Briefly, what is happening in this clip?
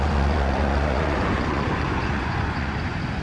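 Motor vehicle engines running in the background: a low, steady rumble that swells and fades several times, like traffic passing.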